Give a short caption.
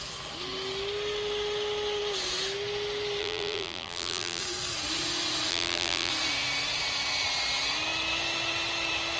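Electric motors and gearboxes of a Huina remote-control toy excavator whining as the boom, arm and bucket move.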